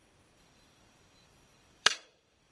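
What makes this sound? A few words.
shotgun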